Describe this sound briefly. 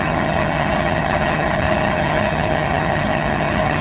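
Diesel engine of a KiHa 47 railcar idling steadily at standstill.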